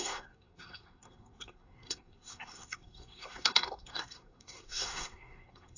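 Close-up eating sounds: chewing and scattered small clicks of chopsticks and a metal spoon against disposable food containers, with two short hissing sounds, one at the start and one about five seconds in.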